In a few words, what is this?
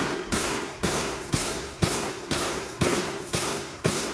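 airsoft pistol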